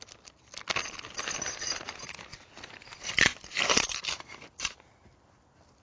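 A small plastic bag of nuts, bolts and washers being opened with a crinkling rustle, then the metal hardware tipped into a steel magnetic parts bowl, clattering in two short bursts about three and three and a half seconds in.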